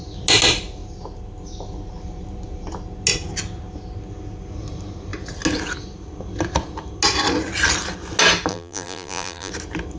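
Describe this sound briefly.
A metal fork clinking and scraping against a metal saucepan as cookie halves are turned in warm jam syrup.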